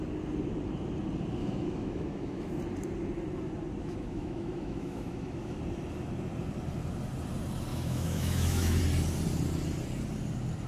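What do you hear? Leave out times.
Steady road traffic on a busy multi-lane city avenue, cars and engines passing.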